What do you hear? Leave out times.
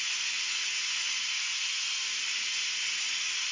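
Small electric screwdriver motor and gearbox (Ryobi 4 V lithium screwdriver) running flat out on about 32 volts, far over its rated voltage: a steady high-pitched whir with a rattle.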